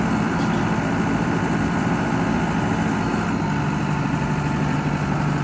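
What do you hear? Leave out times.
Case IH Farmall 85C tractor's four-cylinder diesel engine running steadily while the L730 front loader is lowered.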